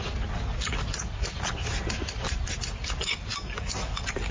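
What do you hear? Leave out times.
Close-mic eating sounds.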